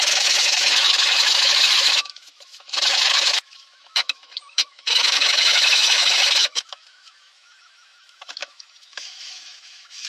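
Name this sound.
MDF board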